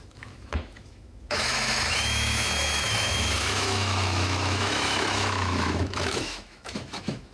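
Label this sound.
reciprocating saw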